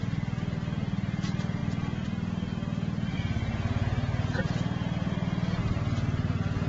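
Low, steady hum of a running motor or engine, with a fast even pulse and no breaks.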